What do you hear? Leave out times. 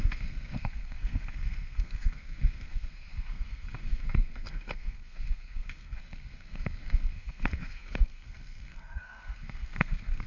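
Mountain bike riding down a rocky, loose-stone trail: continual rattling and knocking as the tyres and frame clatter over the stones, under a deep rumble of wind on the microphone.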